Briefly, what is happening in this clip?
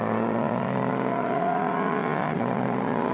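Honda NSX GT3 race car's twin-turbo V6, heard from inside the cockpit at racing speed. The engine note climbs and falls through corners, with about half a dozen sharp pitch breaks at gearshifts.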